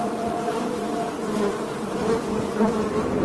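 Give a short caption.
Honeybee colony humming on an open hive's comb, a steady buzz of many bees.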